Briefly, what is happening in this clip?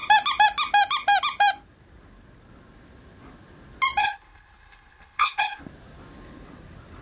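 Squeaker in a chewed-up plush dog toy squeaking under a German Shepherd's jaws.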